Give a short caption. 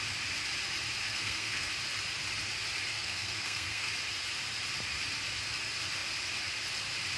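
Model railway container freight train running along the track: a faint, steady hiss of the wagons' small metal wheels rolling on the rails.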